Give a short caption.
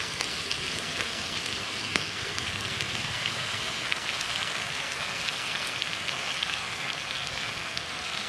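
Chicken pieces with chillies sizzling steadily in a pan over a wood fire.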